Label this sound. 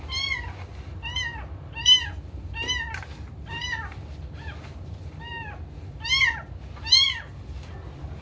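cat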